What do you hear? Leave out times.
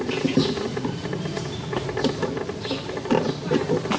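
Irregular rustling and crackling in dry leaf litter, with faint high chirps here and there.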